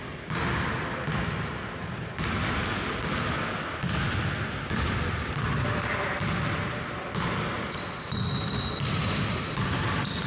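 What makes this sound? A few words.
basketball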